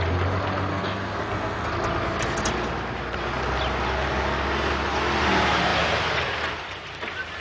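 Bus engine running as it drives along, swelling to its loudest about five and a half seconds in, then fading away.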